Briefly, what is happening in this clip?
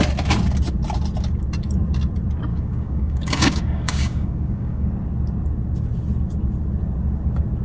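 A steady low rumble inside a car cabin.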